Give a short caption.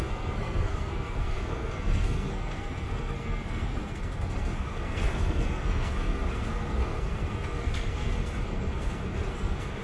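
Interior ride noise of a MAN NL323F Euro VI diesel city bus on the move: engine, drivetrain and road noise as a deep steady rumble, with a faint whine drifting in pitch above it, heard from inside the passenger saloon.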